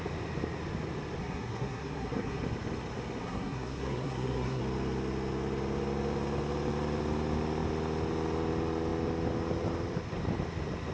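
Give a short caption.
Motorcycle engine running on the move, its pitch rising several times as it accelerates, with stretches where a rushing wind noise covers the engine.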